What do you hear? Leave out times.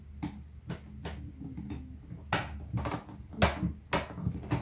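Scattered clicks and light knocks, about a dozen at uneven intervals, from a screwdriver and hands working a gel blaster's nylon buffer tube loose.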